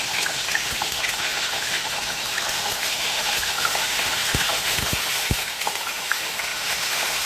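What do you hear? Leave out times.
Whole stuffed small brinjals sizzling and crackling in hot mustard oil in a kadhai as they are laid in one by one.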